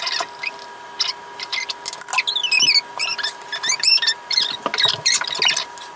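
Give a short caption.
High, squeaky chattering in short wobbly bursts, like voices in a sped-up time lapse, over a faint steady electrical whine.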